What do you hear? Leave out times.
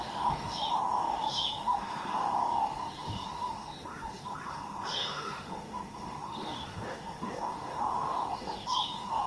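Wild birds calling and chirping.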